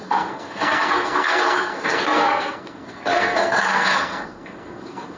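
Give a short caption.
Dishes being washed by hand at a kitchen sink.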